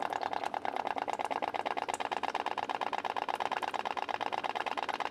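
Pop pop (putt putt) steam engine made from an aluminium drink can with straw tubes, running in water over a candle flame. It gives a rapid, even putt-putt pulsing of more than ten pops a second, which cuts off suddenly just before the end.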